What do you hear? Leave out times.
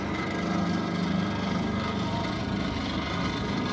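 Coconut broom stick machine running steadily: its motor and red feed rollers turning with a continuous scraping rub from the coconut leaf midrib being drawn through the blade block.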